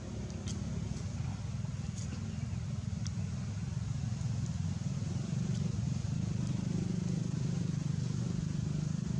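A steady low rumble from a distant engine, growing louder about halfway through, with a few faint light ticks above it.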